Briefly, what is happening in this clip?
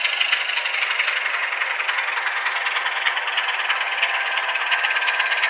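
Sound decoder in a Heljan Class 26 model locomotive playing the running sound of a Class 26 diesel engine, heard through the model's small speaker, which has little bass.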